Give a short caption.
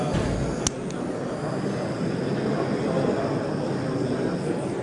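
Steady rushing hiss of a small handheld gas soldering torch heating a part until the solder melts and flows into the joint.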